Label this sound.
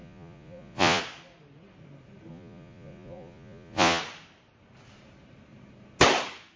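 pistol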